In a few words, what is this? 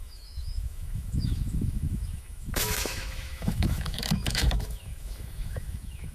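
air rifle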